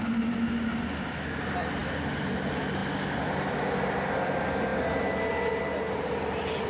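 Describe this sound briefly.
A Bombardier Innovia ART 200 metro train's linear induction motors whining from inside the car.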